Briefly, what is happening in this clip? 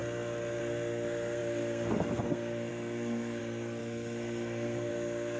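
Boat motor running at a steady drone.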